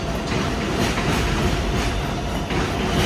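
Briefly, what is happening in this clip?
R188 subway train running past, its wheels clacking over rail joints.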